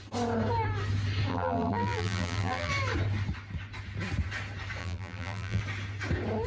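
A cat meowing: about four drawn-out calls, each rising then falling in pitch, three close together and one near the end. A steady low hum runs underneath.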